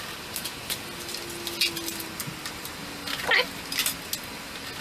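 Light clicks and knocks of a cable being handled and plugged into a bare hard drive on a metal bench, with one short squeal about three and a half seconds in.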